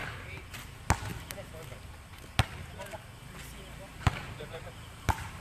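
Basketball bouncing on an outdoor concrete court: five sharp slaps at irregular intervals, with faint voices in between.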